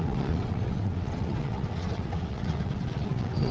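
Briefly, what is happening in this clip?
Heavy diesel vehicles pulling around a hairpin bend: a bus's engine makes a steady low rumble, and a loaded lorry comes up behind it.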